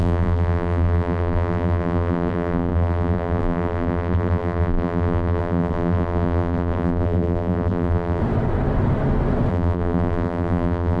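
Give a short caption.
Steady low rumble of tyres and engine heard from inside a car's cabin while it drives at moderate speed.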